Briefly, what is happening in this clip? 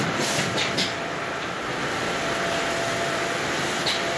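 Woodworking machine with dust extraction running steadily as board strips are fed through it, with frequent short knocks of wood being handled and moved.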